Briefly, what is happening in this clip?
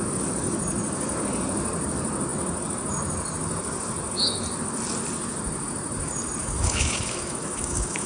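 A chorus of crickets trilling continuously at a high pitch, with short bird chirps now and then.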